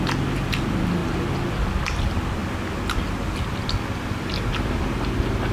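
A man eating slices of raw beef: scattered wet mouth clicks and chewing, over a steady low hum.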